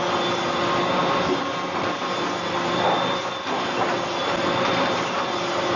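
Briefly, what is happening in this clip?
SFG semi-automatic box gluer running: the steady noise of its motors, belts and rollers as cardboard blanks are fed through and folded, with a constant whine held over the rumble.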